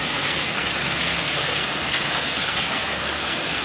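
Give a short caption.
Heavy rain falling steadily on a waterlogged yard and its puddles.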